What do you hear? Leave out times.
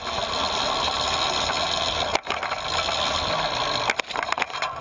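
Bicycle riding over pavement: a steady rolling rumble with frequent rattles and knocks from the bike and its camera mount over bumps, with road traffic alongside.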